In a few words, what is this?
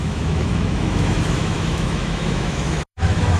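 scooter engine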